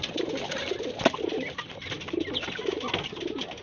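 Racing pigeons cooing over and over, with scattered sharp clicks, the loudest about one and a half seconds in.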